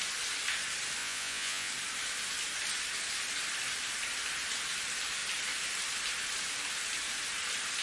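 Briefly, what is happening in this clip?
Steady rain falling on a street: an even, unbroken hiss with a fine patter of drops.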